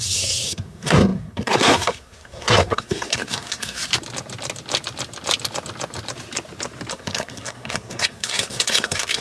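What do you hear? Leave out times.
A 2022 Hyundai Elantra's cabin controls being handled: a run of clicks from the light and indicator stalk and dash buttons.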